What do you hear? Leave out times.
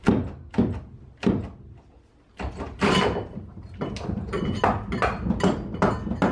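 Hand-tool and drill work on a fibreglass boat hull.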